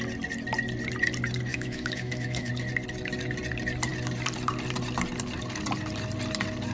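Wire whisk beating raw eggs in a glass bowl: fast, irregular clicking and tapping of the wires against the glass as the eggs are whisked into a smooth mix.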